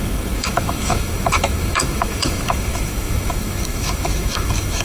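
Scattered sharp metallic clicks and taps as a long screwdriver works at the airbag's spring clips through the release holes in a steering wheel's metal frame. The two loudest clicks come close together a bit after two seconds in.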